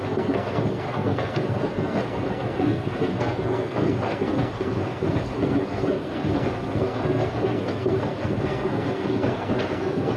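Siemens Siwamat iQ front-loading washing machine in its wash phase: the drum turns with water and laundry sloshing and tumbling inside, over a steady motor hum.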